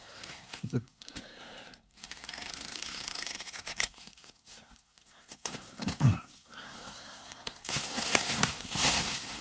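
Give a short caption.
Thin black plastic wrapping being torn open and crumpled by hand around a cardboard box, in irregular bursts of tearing and crinkling with a few short pauses.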